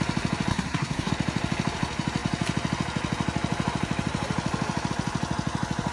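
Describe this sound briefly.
Small engine-driven water pump running steadily with an even, rapid chug, pumping water out of a pond.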